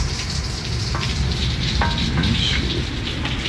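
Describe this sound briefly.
Heavy rain falling on a wet street and porch.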